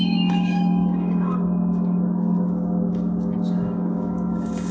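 Large hanging gong ringing on after being struck with a mallet: a deep, steady hum with many overtones that fades only slowly, with a light tap on it about half a second in.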